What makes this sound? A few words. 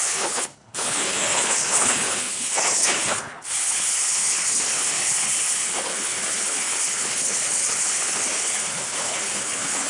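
spray gun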